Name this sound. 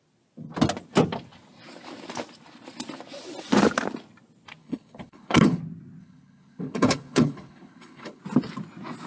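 bag handling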